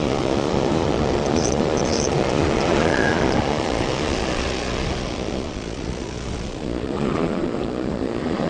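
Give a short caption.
Ocean surf breaking and washing on the shore, swelling and easing, with wind buffeting the microphone.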